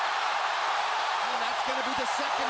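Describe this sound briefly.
Large arena crowd cheering in a steady, sustained roar as a boxer is knocked down.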